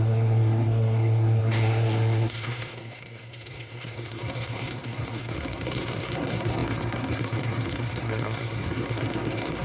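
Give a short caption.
Electric arc welding on an aluminium boat hull: a steady buzzing crackle of the arc.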